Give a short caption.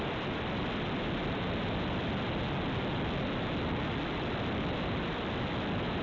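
Steady, loud rush of wind and propeller noise on a small onboard microphone aboard a ParkZone T-28 Trojan electric RC plane in flight.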